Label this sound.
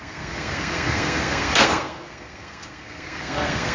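gunshot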